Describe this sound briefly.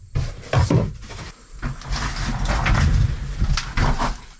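Irregular knocks and bumps on wood.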